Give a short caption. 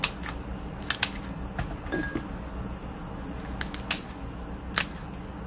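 Kitchen scissors snipping slits into shishito peppers: about eight short, sharp snips, spaced unevenly.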